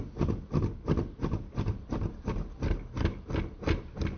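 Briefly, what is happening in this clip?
A large crescent-shaped cleaver hand-mincing raw meat on a cutting board.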